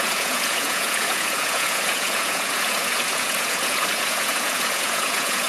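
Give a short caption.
Small rocky stream flowing over a low cascade: a steady rush of splashing water.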